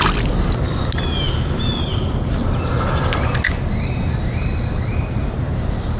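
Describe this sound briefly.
Outdoor river ambience: a steady low rumble with a few short bird chirps, and two sharp clicks.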